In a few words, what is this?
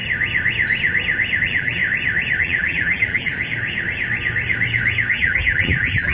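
car alarm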